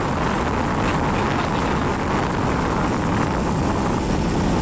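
Steady rush of wind buffeting the microphone of a camera travelling at speed along a road, with vehicle and road noise beneath it.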